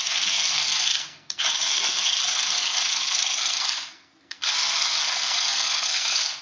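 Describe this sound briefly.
Toy RC drift off-road truck's small electric drive motors and gears whining loudly as it drives. The whine stops for a moment several times and starts straight back up.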